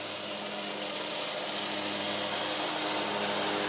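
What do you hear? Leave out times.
Small engine running steadily at a constant speed, slowly growing louder.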